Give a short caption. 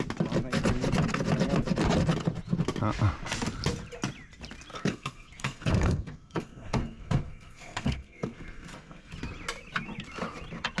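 Irregular knocks and thunks, dozens of them at uneven spacing, from work on a mobile home's old gutters and siding.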